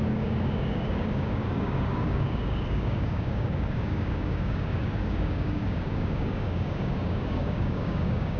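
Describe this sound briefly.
Steady low rumble of vehicles running, with shifting low engine tones.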